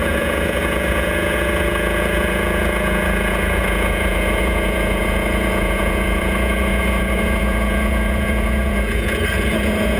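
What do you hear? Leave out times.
Motorcycle engine of a sidecar outfit running under way, heard from a camera mounted on the outfit, with wind and road noise.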